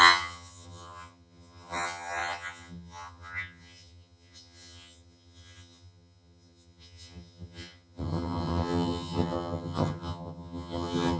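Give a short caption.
Slime squeezed out of balloons into a bowl of slime: on and off wet squelching and crackling, loudest in two long stretches.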